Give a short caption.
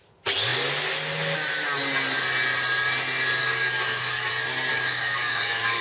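Angle grinder with a cutting disc running and cutting through a rusty steel plate as it is pushed along an angle-iron guide rail: a steady high whine with grinding hiss.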